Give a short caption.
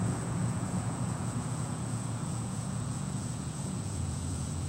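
Steady high-pitched outdoor insect chorus.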